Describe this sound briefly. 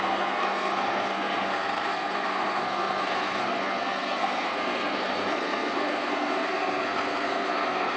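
Coastguard search-and-rescue helicopter hovering low over the sea, its rotor and engines making a loud, steady noise.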